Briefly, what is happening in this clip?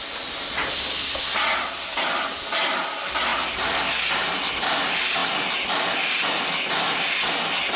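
Steam locomotive standing with steam hissing loudly and steadily.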